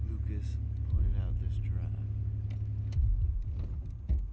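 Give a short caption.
Safari vehicle's engine and rumble as it drives along, steady throughout.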